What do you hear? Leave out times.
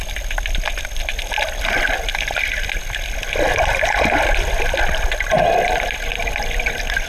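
Underwater sound through a GoPro's waterproof housing while diving.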